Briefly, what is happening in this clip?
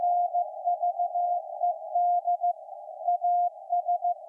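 Morse code (CW) from the maritime coast station KPH, received on shortwave at 12,808.5 kHz: a single steady-pitched beep keyed in dots and dashes, with short pauses between words. It sits over a narrow band of hiss left by the receiver's CW filter.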